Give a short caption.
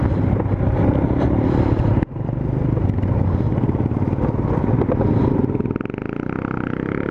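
Single-cylinder dual-sport motorcycle engine running under varying throttle on a rough, rocky trail.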